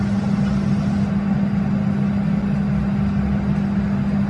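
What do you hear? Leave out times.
A steady low hum over a constant hiss.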